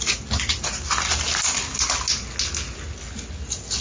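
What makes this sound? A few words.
slime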